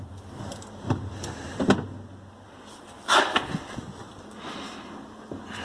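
Plastic drawer of a DEXP RF-MN552DSY/BGI refrigerator being slid and handled, giving a few short knocks, the loudest about three seconds in.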